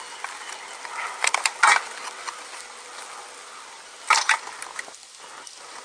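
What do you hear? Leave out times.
A few sharp clicks and knocks, as of small hard objects being handled.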